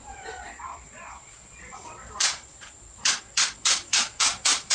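Hammer blows on a bike part: one sharp knock about two and a half seconds in, then a steady run of knocks at about four a second from about three seconds in.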